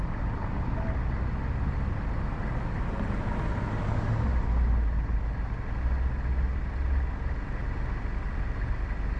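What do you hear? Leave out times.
Car idling at a standstill, a steady low rumble, with cross-traffic vehicles passing. The loudest pass.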